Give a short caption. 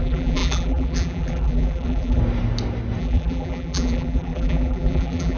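Irregular sharp clicks and light taps, about eight to ten of them.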